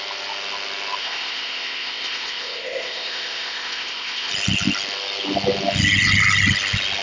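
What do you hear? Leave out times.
Paramotor engine running steadily at a low, even speed, a small motor buzz with no revving.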